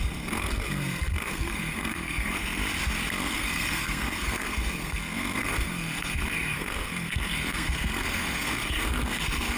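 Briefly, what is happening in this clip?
Dirt bike engine running steadily at speed, heard from the rider's helmet, with wind buffeting the microphone in an irregular low rumble.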